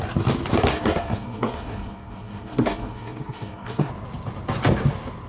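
A large cardboard shipping box being opened: a blade slices the packing tape, then the flaps are pulled open and the contents handled, giving irregular scrapes, rustles and knocks of cardboard.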